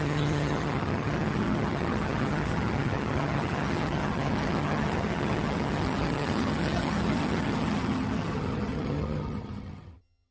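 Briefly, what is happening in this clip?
Steady road traffic from a busy multi-lane city street, cars and motorbikes passing.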